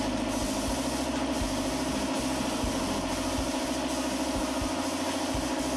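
Air compressor running steadily, feeding a hose-fed spray gun that is spraying sealer onto a concrete floor. The motor has a fast, even pulsing, with a steady hiss over it.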